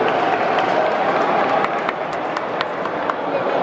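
Football stadium crowd: a steady hubbub of many voices talking at once, with a few sharp claps in the second half.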